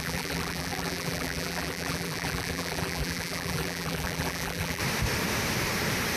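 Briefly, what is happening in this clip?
The Beas River in flood after heavy rain: the steady rush of a fast, muddy torrent.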